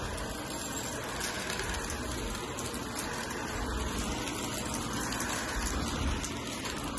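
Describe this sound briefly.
Shark Navigator upright vacuum running and pushed back and forth over a rug, sucking up glitter and confetti debris with a light crunch.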